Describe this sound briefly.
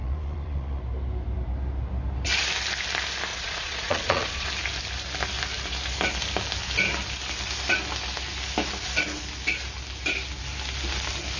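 Whole shell-on shrimp sizzling in a hot wok.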